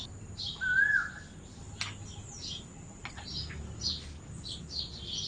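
Birds chirping: a string of short, high chirps repeating about every half second, with one lower whistled note about half a second in. A couple of faint sharp clicks sound in between.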